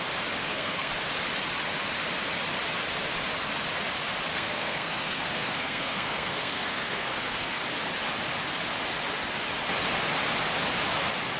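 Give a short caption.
Small woodland creek running over rocks and little cascades: a steady rushing hiss that jumps louder or softer in a few abrupt steps.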